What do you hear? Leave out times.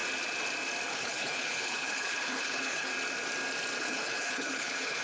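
Steady rushing of moving pond water with a constant mechanical whine, typical of a pond pump and water flow heard through a submerged microphone.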